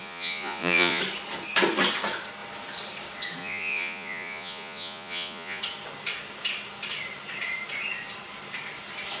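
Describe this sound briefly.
Wet squishing, splatting and dripping as soft, soaked chili peppers are squeezed and handled over a metal pot and colander.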